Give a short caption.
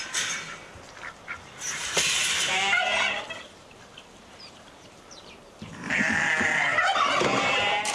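Farm animals calling.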